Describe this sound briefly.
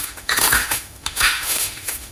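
Hard plastic containers clicking and tapping as they are opened and handled.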